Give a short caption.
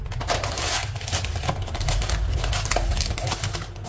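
Baking paper crinkling and crackling as it is pressed and folded into a round metal cake tin.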